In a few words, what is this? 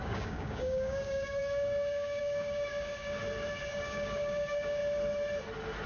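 steam whistle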